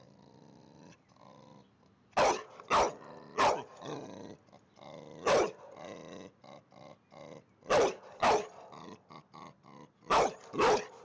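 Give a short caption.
Dog barking repeatedly, in sharp single barks and quick runs of two or three.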